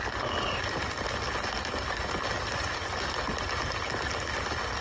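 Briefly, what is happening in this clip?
Steady patter of rain falling on a street, played back from a live-stream video.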